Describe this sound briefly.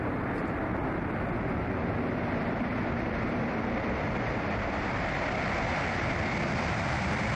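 Jet engine noise from a B-1B bomber's four turbofans as it moves along the runway.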